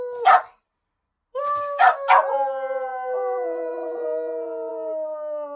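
A dog howling in two long howls. The first trails off just under a second in. After a short break the second begins about one and a half seconds in and holds on, slowly falling in pitch.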